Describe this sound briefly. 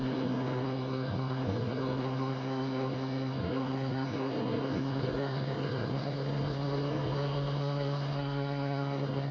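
BMW K1200R's stock-exhaust inline-four engine pulling at a steady mid-range speed while riding.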